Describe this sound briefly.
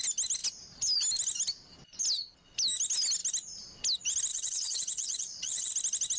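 Bird-lure recording of small songbirds calling: dense, rapid, high-pitched chirps and trills, several birds overlapping, thinning out briefly a few times.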